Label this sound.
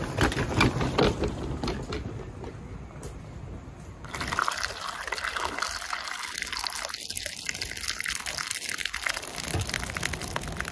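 pouring water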